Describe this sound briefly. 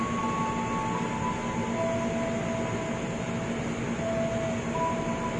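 Steady hum of a KRL electric commuter train standing at the platform with its equipment running: a constant low drone under a noisy haze, with several held tones at shifting pitches.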